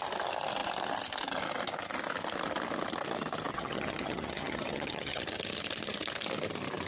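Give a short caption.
A stream of water from a garden hose splashing and pattering steadily into a plastic kiddie pool.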